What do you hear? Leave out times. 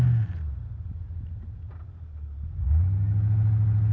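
Chevrolet Silverado 2500HD pickup engine revving under load as it pushes snow with a V-plow, in two pushes.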